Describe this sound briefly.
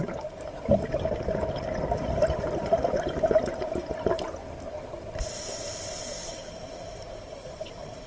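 Scuba diver breathing through a regulator underwater.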